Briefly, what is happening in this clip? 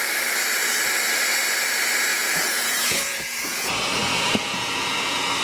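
Handheld hair dryer running steadily, blowing hot air into a refrigerator's freezer vents to melt the ice built up in them.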